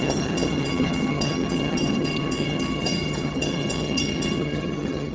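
Grade-crossing bell ringing rapidly, about three to four strikes a second, over the rumble of passenger coaches rolling through the crossing. The bell stops about four and a half seconds in as the train clears, and the rumble fades away.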